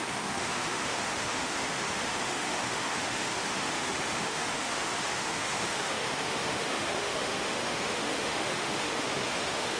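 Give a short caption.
Whitewater rapids rushing over and around boulders: a steady, unbroken roar of churning river water.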